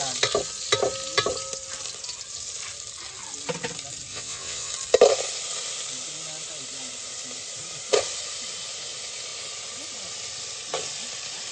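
A pot of oysters boiling hard over a wood fire, with a steady hiss of bubbling and steam. In the first two seconds the shells clatter as they are stirred with a utensil, and a couple of sharp knocks on the pot follow later.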